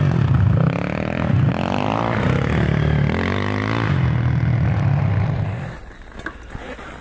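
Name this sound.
dirt bike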